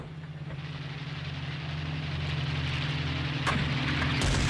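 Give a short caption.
Cinematic film score fading in.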